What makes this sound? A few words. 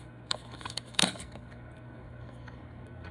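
snack pouch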